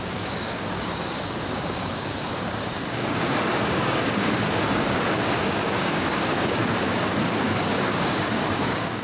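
Small shallow stream rushing over rocks, a steady rushing noise that grows louder about two and a half seconds in, with insects chirring high behind it. It fades out near the end.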